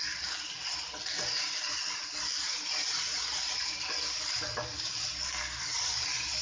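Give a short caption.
Shredded cabbage and potato frying dry in oil in a non-stick kadhai: a steady sizzle, with a spatula stirring and scraping through the vegetables against the pan.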